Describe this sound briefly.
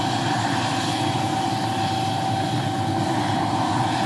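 Helicopter running on the ground at idle: a steady high turbine whine over the rotor noise.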